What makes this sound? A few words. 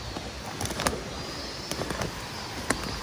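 footsteps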